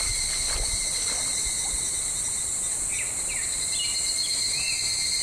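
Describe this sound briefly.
Cicadas shrilling in a continuous summer chorus that swells and eases a few times, over the babble and splashing of a shallow stream.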